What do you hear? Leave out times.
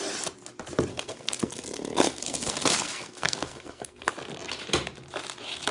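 Trading-card boxes being unpacked by hand: plastic wrap and foil wrappers tearing and crinkling, and cardboard rustling, in irregular bursts.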